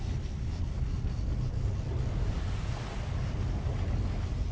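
Wind buffeting the microphone and water rushing past the hull of a moving center-console fishing boat, with the low drone of its twin outboard motors underneath. Steady throughout, with no sharp events.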